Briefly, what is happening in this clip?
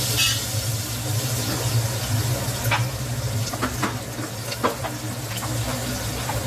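Garlic and spices sizzling in a pressure cooker pot on a stove, over a steady low hum.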